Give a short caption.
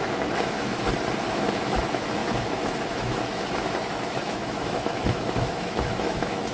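Leafy greens gently sizzling and simmering in a frying pan as they give off their water, with a few light taps of wooden chopsticks stirring them.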